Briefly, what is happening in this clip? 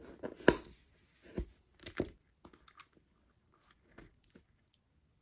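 Lace bobbins knocking and clicking together as they are handled on the lace pillow: a scattering of small sharp clicks.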